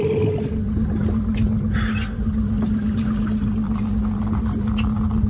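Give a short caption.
Boat motor running steadily with a constant low hum over a rumble.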